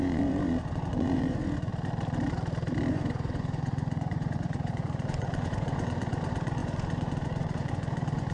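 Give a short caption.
Motorcycle engine running steadily while riding, with a strong, even low drone and no let-up.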